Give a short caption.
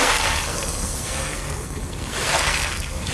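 Water pouring over a dam spillway: a steady low rush, with the hiss swelling and fading a few times.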